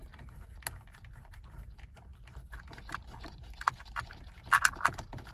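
Light, scattered metallic clicks and ticks as the 15 mm steering wheel nut is unscrewed from the column shaft by hand, with a quicker run of clicks about four and a half seconds in.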